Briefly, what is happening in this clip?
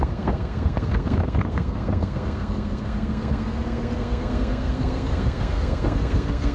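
BMW M2 Competition's twin-turbo straight-six under load on track, its note climbing slowly through several pulls and dropping back between them, under heavy wind and road noise.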